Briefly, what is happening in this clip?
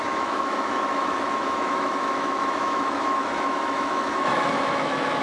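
Massey Ferguson 8737 tractor's six-cylinder diesel running under load as it creeps forward while its push-off trailer unloads maize silage, with a steady whine over the engine.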